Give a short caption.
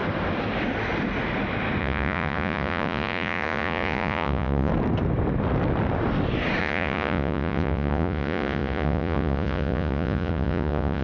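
Konstal 102Na articulated tram running, heard from inside: a steady loud rumble of wheels on rails and running gear, with a few short higher-pitched hissing swells.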